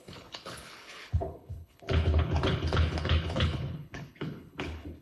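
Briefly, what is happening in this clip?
Hands pressing and tapping wooden guide strips down onto a board with double-sided tape.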